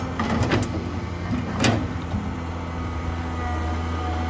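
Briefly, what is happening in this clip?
1987 Komatsu PC200-3 hydraulic excavator's diesel engine running steadily under digging load as the bucket tears out tree stumps and roots.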